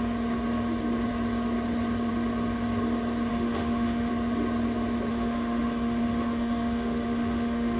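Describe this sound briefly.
Steady electric hum of an egg incubator running, with one strong low tone and several fainter higher tones above it.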